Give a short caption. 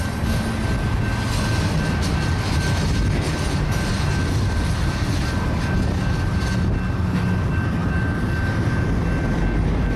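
Freight train of autorack cars rolling past at steady speed: a continuous low rumble of steel wheels on rail.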